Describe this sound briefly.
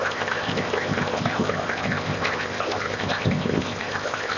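Water flowing and splashing over a small waterfall, a steady rushing with constant small splashes.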